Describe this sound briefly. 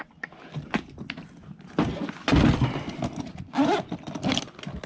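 Tools and equipment being handled: irregular thunks, knocks and rattles.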